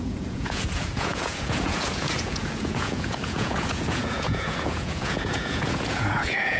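Footsteps walking on a dirt trail strewn with dry leaves and twigs: a run of soft, irregular steps.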